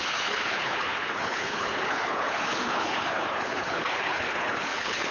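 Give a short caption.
Steady noisy din of an ice hockey game in a rink, with faint knocks and scrapes over it.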